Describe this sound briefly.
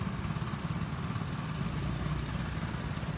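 Motor-driven sugar cane juice press running steadily as cane stalks are fed through its rollers to be crushed.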